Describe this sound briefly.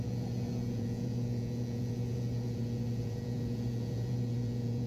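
McDonnell Douglas MD-83's rear-mounted Pratt & Whitney JT8D-219 turbofan at takeoff power, heard from inside the cabin right beside the engine: a loud, steady drone with a strong low hum through the takeoff roll and liftoff.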